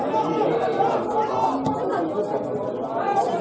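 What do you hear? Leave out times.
Overlapping voices of players and spectators calling out and chattering at a football match.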